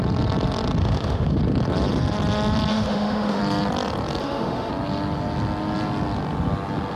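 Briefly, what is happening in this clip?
Glow engine of a balsa sport model airplane buzzing overhead.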